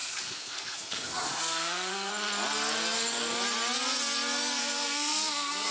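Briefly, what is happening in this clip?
Small two-stroke petrol engines of several large-scale RC cars, one a 26cc Nutech, racing together. They rev up and drop back over and over, their overlapping pitches rising and falling as each car accelerates and brakes.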